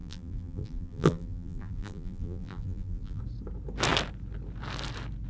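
Small screwdriver tip poking and scraping at a glued-down M.2 SSD inside an opened laptop. Scattered small clicks and scrapes, with a sharp tap about half a second in and a louder scrape about three and a half seconds in.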